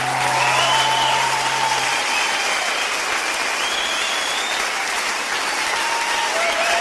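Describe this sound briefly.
Audience applauding with scattered cheers.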